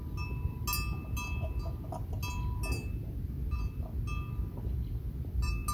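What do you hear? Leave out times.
Small metal bell clinking and ringing irregularly, over a steady low rumble.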